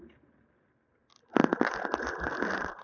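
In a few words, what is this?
wind noise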